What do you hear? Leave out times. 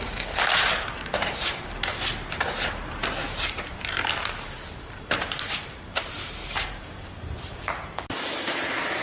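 Hand brush sweeping grit and debris across a parquet floor into a plastic dustpan, in brisk, irregular strokes.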